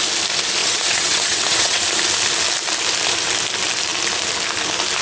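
Pieces of catfish sizzling in hot oil and chilli paste in a wok as they are tipped in, a steady hiss.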